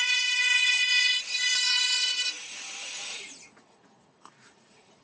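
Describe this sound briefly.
Small high-speed router motor, a trim router, starting up and running with a steady high whine while its bit cuts a slot in a wooden board.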